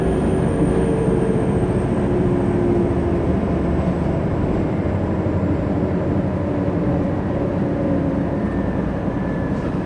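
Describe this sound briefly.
Inside the cabin of a 2003 New Flyer D60LF articulated bus with a Detroit Diesel Series 50 EGR diesel engine and an Allison B500R automatic transmission, under way: a steady engine drone under road and body rumble.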